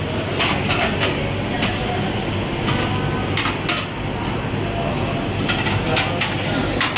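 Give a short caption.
Restaurant ambience: a steady hum with frequent sharp clinks and clicks of utensils and dishes, and faint chatter in the background.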